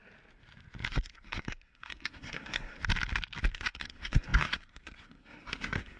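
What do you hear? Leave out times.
Snowboard sliding and scraping over snow.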